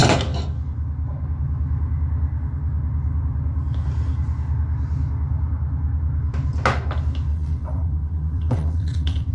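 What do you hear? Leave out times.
Small clicks and knocks of a soldering iron and plastic switch parts being handled on a wooden workbench, a handful of them louder, over a steady low hum.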